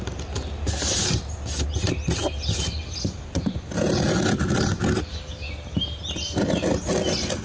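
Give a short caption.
Utility knife blade scraping and cutting along a crack in a hollow-core door's thin painted skin, in irregular strokes and clicks, cleaning out the crack before it is filled with body filler.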